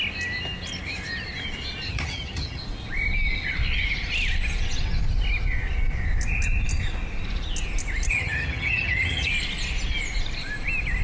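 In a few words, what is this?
bird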